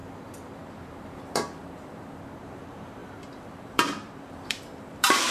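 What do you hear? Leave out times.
Sharp knocks and clinks of the Weber Jumbo Joe grill's porcelain-enamelled steel lid and parts being handled during assembly. There are about five knocks.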